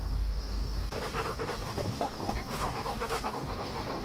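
A Rottweiler panting, faint and close, beginning about a second in.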